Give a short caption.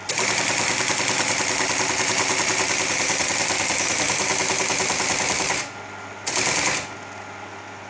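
Teletype ASR-33 paper tape reader stepping punched tape through in bursts of rapid, even mechanical clatter.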